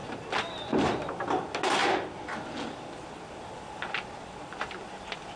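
Wooden door of a corrugated-tin shack being pulled shut and latched: a run of knocks and clicks, a heavy thud a little over half a second in and a louder scrape about one and a half seconds in, then a few faint ticks.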